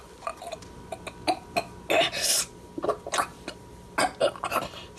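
Short coughing, throat-clearing noises with scattered clicks and knocks, the loudest knock about four seconds in, from a phone and plush toy being handled.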